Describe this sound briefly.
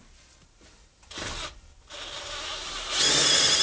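Black & Decker cordless impact driver run in several trigger bursts.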